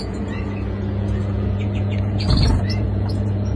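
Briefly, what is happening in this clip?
Caged canaries and goldfinches chirping in short, scattered high calls over a steady low hum.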